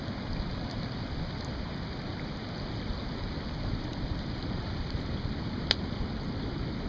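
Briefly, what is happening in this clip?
Ocean surf breaking on a sandy beach: a steady low rumble and hiss, with a few sharp clicks.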